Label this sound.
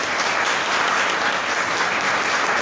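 applause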